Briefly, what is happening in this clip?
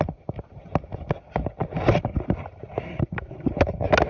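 Dense, irregular rustling, brushing and knocking from walking through mangrove undergrowth with a handheld camera: palm fronds and branches brushing past, footfalls on mud and handling noise on the microphone.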